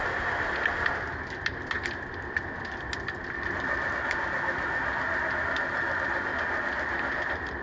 Puerto de Mogán, Gran Canaria, underwater recording
arriving of the tourist boat captured underwater